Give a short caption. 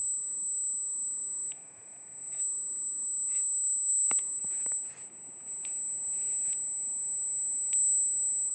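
A steady, very high-pitched pure tone played as a Rife healing frequency.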